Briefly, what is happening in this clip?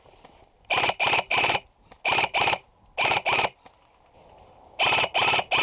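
Systema PTW airsoft rifle firing close to the microphone: groups of two to ten quick shots.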